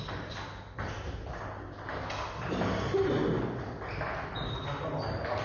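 Table tennis ball clicking off rackets and the table in irregular quick hits during play.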